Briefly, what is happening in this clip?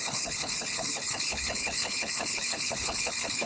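9-pin serial impact dot-matrix receipt printer printing continuously: the print head rasps along each line while the paper feeds, in a fast, even rhythm.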